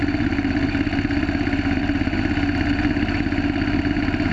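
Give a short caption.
1930 Terrot 350 HST's single-cylinder engine running steadily under racing load, heard from the bike itself.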